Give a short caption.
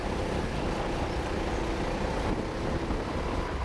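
Go-kart running flat out round an indoor track, heard onboard as a steady loud rumble of motor and rushing air.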